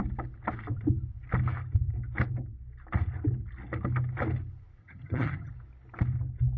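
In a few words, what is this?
paddleboard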